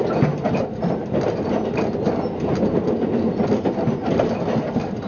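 JR Kyushu 787 series electric train running at speed, heard from inside the passenger cabin: steady wheel-on-rail running noise with a continual clatter.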